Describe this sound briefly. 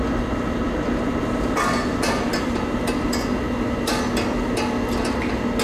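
A steady mechanical hum with irregular sharp clicks and knocks throughout.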